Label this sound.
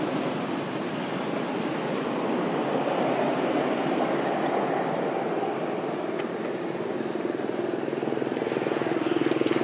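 engine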